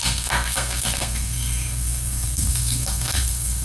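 Tarot deck being handled in the hands: a quick run of light card clicks, about four a second, through the first second, then a few scattered clicks, over a faint steady low hum.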